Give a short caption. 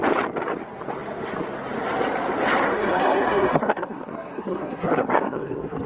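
Outdoor waterfront noise with wind on the microphone, broken by several cuts.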